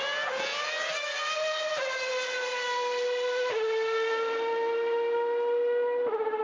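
Ferrari Formula One car's engine screaming at high revs as the car accelerates past and away down the straight. The pitch climbs, then drops sharply at three upshifts, about two, four and six seconds in.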